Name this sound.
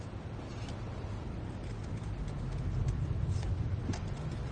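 scissors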